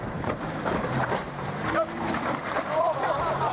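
Nissan Xterra's 4.0-litre V6 engine running as the SUV crawls up a muddy trail, with scattered clicks from the ground under the tyres. People's voices call out, loudest in the last second.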